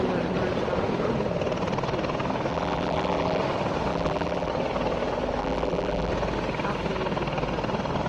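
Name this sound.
helicopter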